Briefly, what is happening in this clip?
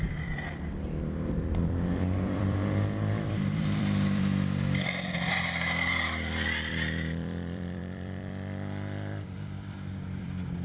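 Small motorcycles, among them a 1987 Honda Rebel 250, lapping in tight circles.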